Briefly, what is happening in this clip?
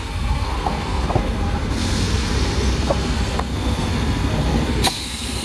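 Heavy diesel dump truck engines idling, a steady low rumble.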